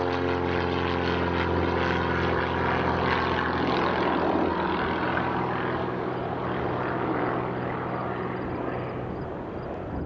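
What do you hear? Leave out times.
Piper PA-32R-300 Lance's six-cylinder Lycoming engine and propeller at full take-off power, accelerating down the runway and climbing out.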